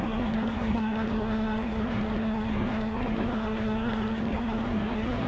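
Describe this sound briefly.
Electric motor and propeller of an FMS Kingfisher RC plane in flight, heard from its onboard camera: a loud, steady drone under heavy wind rush. The propeller hum steps up and down in pitch a few times as the throttle changes.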